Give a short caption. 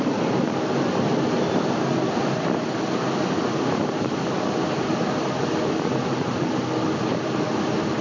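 Triple Mercury 600 hp V12 Verado outboards running at speed, a steady engine drone mixed into a dense rush of water and wind noise as the hull planes across the lake.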